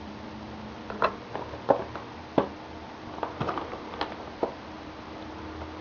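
Light clicks and taps of a clear plastic action-figure box being handled and turned over in the hands, scattered irregularly, over a faint steady hum.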